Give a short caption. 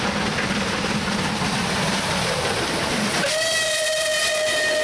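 Steam locomotive, the Merchant Navy class 4-6-2 No. 35028 Clan Line, passing at speed.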